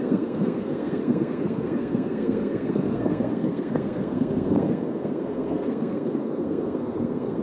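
Wind buffeting the microphone: a steady low rushing that flutters quickly, with a few faint clicks.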